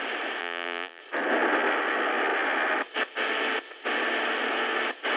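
Shortwave static hiss from the Prunus J-150 BTS radio's speaker while it is being tuned across the band. The hiss breaks off briefly several times.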